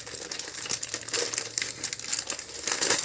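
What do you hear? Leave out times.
Plastic mailer bag and clear plastic packaging crinkling and rustling as they are handled and opened.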